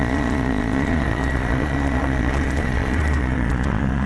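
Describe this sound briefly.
Honda CRF dirt bike's four-stroke single-cylinder engine running under way through snow.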